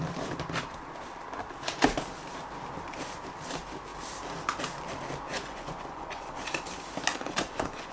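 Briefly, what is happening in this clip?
Cardboard graphics-card box being handled and opened by hand: scattered scrapes, taps and rubbing of cardboard.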